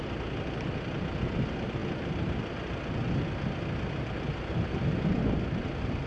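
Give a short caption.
Helicopter hovering close by.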